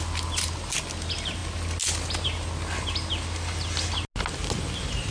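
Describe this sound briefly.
Dry sticks being snapped by hand.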